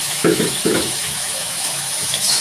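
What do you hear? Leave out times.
Onion-and-spice masala paste sizzling in a kadai just after a little water has been added, stirred with a steel spatula.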